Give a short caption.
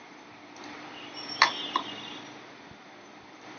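Scattered short clicks of a computer mouse as dropdown menus are opened and items chosen, over a low steady hum.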